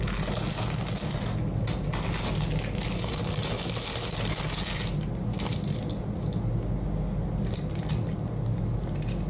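Plastic packaging rustling and crinkling as accessories are handled, for about five seconds, then a few light clicks and taps. A low steady hum runs underneath.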